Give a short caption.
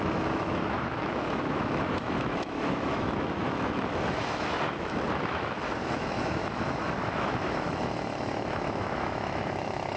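X18 super pocket bike's small engine running while riding, its pitch drifting slowly up and down with the throttle. Wind noise rushes across the helmet-mounted microphone.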